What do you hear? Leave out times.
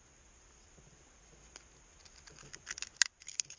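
Crunching, scraping and handling noises as mussel shells are cracked open and the mussel is worked onto a fishing hook.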